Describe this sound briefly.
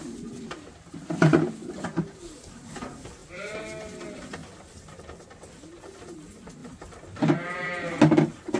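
Sheep bleating again and again in a barn, over the low, repeated cooing of pigeons.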